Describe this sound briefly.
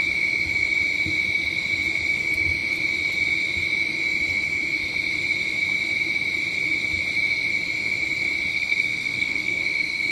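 Chorus of night insects, a steady unbroken high-pitched trill, with a faint low drone underneath.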